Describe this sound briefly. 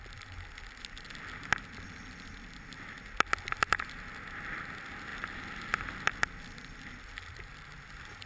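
Skis sliding and hissing over snow during a downhill run, with low wind buffeting on an action camera's microphone.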